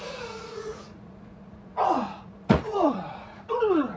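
A man's voice: a breathy drawn-out cry, then three short yelps about a second apart, each dropping steeply in pitch, with a sharp thud just before the second yelp.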